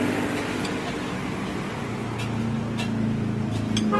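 Road traffic: motor engines running steadily past, their hum growing a little about halfway through, with a few sharp metallic clinks and a short high-pitched tone near the end.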